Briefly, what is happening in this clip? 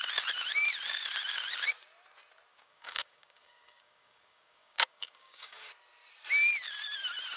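Dremel rotary tool with a cutoff wheel cutting into the metal crimp collar of a pressure washer hose fitting. The high-pitched whine comes in several bursts, its pitch repeatedly dipping and recovering as the wheel bites. A few light clicks fall in the pauses between cuts.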